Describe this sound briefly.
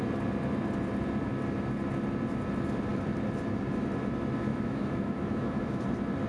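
Airbus A319 airliner in flight, heard from the cabin beside the wing: a steady roar of the jet engines and rushing air, with a few steady tones held above the drone.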